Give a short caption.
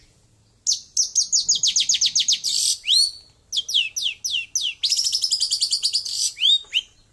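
Long-tailed shrike calling.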